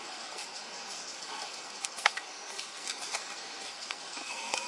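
A wavering, high-pitched cry from a baby macaque starts near the end, over a steady hiss of background noise. Two sharp clicks come earlier.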